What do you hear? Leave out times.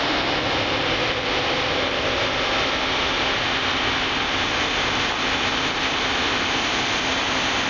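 A steady, fairly loud hiss of noise, like static on an audio line.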